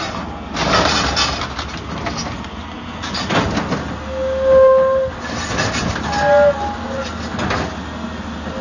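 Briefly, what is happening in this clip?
Excavator's orange-peel grapple tearing and crushing a scrapped truck cab: repeated crunches and bangs of metal with a few short squeals, over the machine's steady engine hum.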